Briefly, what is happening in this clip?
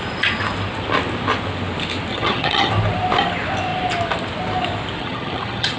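Eating sounds: fingers mixing fried rice and chicken curry on a steel plate and chewing.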